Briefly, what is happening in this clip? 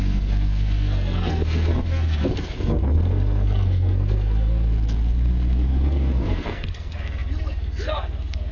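Jeep engine running at low revs as it crawls up a rock ledge.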